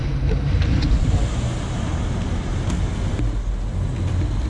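Wind buffeting the microphone of a camera riding along on a moving bicycle, a steady low rumble, mixed with road and traffic noise.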